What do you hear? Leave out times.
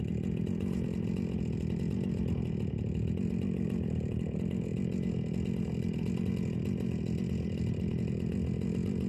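Chainsaw engine running steadily at one constant speed, with no rise or fall in revs.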